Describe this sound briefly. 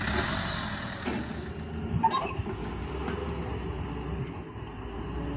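Doosan 180W wheeled excavator's diesel engine running steadily as the machine works.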